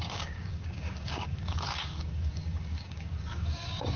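Bare hand scooping and smearing wet mud plaster onto the bricks of a homemade rocket stove: a few short scraping strokes.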